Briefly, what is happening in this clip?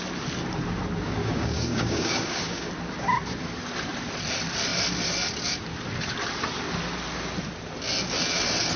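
Charter fishing boat's engine running steadily at sea.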